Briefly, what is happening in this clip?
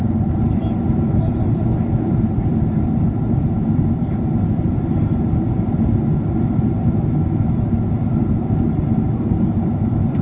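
Steady low rumble of a jet airliner's cabin in flight: engine and airflow noise heard from a window seat, unchanging throughout, with a faint steady hum.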